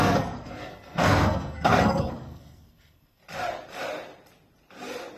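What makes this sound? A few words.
wood knocking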